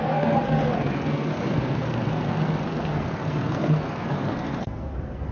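A motor vehicle's engine running with a steady hum, fading away, with the sound dropping off sharply about four and a half seconds in.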